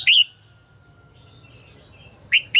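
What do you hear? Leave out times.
Red-whiskered bulbul singing.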